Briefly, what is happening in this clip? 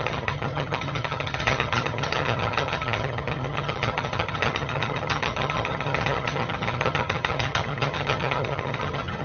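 Wooden spinning wheel running as yarn is spun.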